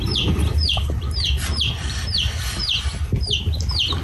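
Day-old baby chicks peeping, a faint steady string of short, high calls that each fall in pitch, about two to three a second.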